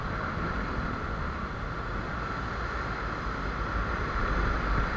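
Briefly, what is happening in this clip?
Steady riding noise from a moving Yamaha Aerox 155 scooter.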